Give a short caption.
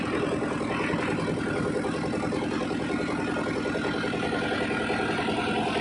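A diesel engine idling steadily, with an even firing pulse.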